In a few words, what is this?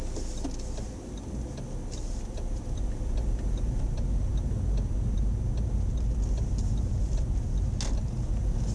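car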